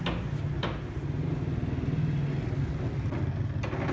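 An engine running steadily with an even low hum, with two sharp taps in the first second.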